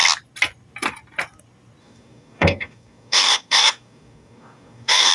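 Brown shrike giving short, harsh rasping calls close to the microphone, in scattered groups with a quiet stretch in the middle and a quick run of calls near the end. One sharp knock a little under two and a half seconds in.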